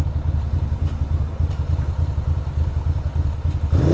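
2006 Ducati Monster 620's air-cooled L-twin idling with a steady low pulse. A little before the end, a louder engine sound swells up briefly.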